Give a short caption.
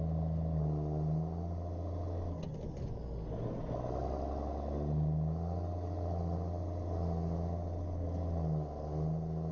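John Deere 7810 tractor's six-cylinder diesel engine running, heard from inside the cab, its pitch stepping up and down several times as engine speed changes.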